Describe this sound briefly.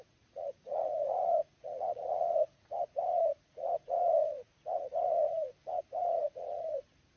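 Spotted dove cooing.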